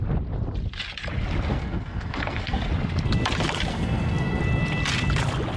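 Wind buffeting the microphone over water rushing along a cedar strip canoe's hull as it sails, with splashes from a wooden paddle dipping in strokes. A thin high tone sounds briefly around the middle.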